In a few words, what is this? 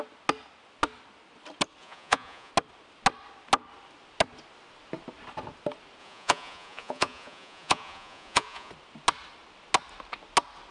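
wood chopping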